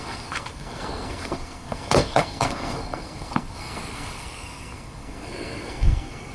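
A few sharp clicks or knocks in an otherwise quiet room: three in quick succession a little over one and a half seconds in, a fainter one about a second later, and a dull low thump near the end.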